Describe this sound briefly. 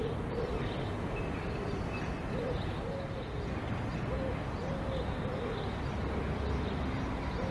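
City ambience: a steady hum of distant traffic, with a pigeon cooing in repeated phrases.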